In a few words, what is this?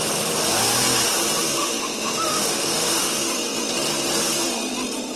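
chainsaw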